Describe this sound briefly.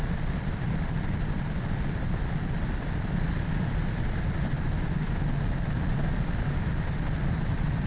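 Ultralight trike's pusher engine and propeller running steadily in cruising flight, mixed with wind rushing over the microphone: a constant low rumble that does not change.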